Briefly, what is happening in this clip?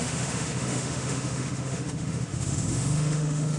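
Engine of a Rapid Spezial single-axle tractor running steadily with a rapid pulsing beat while pulling a hay rake.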